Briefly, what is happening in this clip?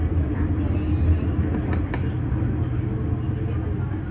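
Disneyland Resort Line modernised electric train running along the track, heard from inside the front car as a steady rumble and low hum of wheels and traction gear.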